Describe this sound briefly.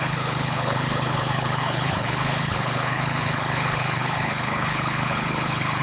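Mini tiller's small single-cylinder petrol engine running steadily under load as the rotary tines churn through soil.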